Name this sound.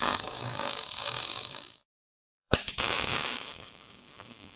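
MIG welder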